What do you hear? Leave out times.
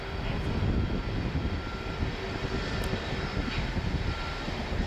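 Jet engines of a KLM McDonnell Douglas MD-11 on its landing rollout down the runway.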